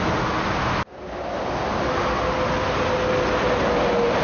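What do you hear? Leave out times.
DAF XF diesel trucks pulling tipper trailers driving past close by, engines running with tyre noise, in several short segments that start and stop abruptly.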